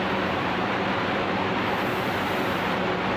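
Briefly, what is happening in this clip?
Foundry machinery running steadily: an even mechanical noise with a constant low hum.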